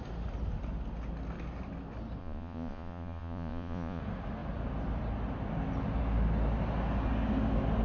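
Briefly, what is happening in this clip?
Road traffic on an adjacent street.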